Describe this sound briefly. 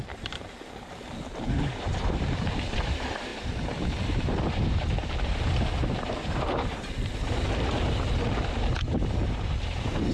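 YT Capra full-suspension mountain bike riding down a dirt trail: wind buffeting the microphone and tyres rolling over dirt and rocks, with scattered clicks and rattles from the bike.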